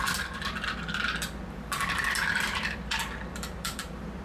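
A metal bar spoon stirring ice in tall glasses of whisky and ginger ale, the spoon and ice clinking against the glass in short spells, with a few single sharp clinks near the end.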